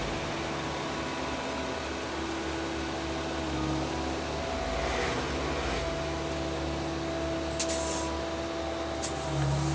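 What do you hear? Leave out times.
Heavy truck engine running steadily, the asphalt-spraying truck of a road repaving crew.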